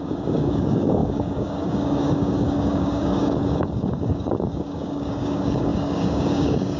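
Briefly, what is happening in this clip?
Pressure washer motor running steadily while its lance sprays water onto an air-cooled chiller's finned condenser coil: a constant hum under the hiss of the spray.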